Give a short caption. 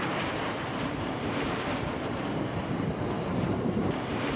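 Jet engines of a Boeing 737-800 airliner (CFM56-7B turbofans) and two escorting F-16 fighters flying overhead in formation: a loud, steady roar.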